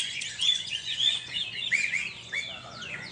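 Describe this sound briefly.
Several caged cucak ijo (leafbirds) singing at once: a dense, continuous stream of chirps, trills, fast repeated notes and sliding whistles.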